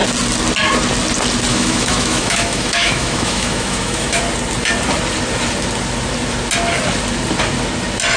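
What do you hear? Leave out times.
Hotteok deep-frying in a fryer full of hot oil, a steady sizzle. Scattered sharp metal clinks from tongs and utensils striking the steel fryer and perforated rack cut through it.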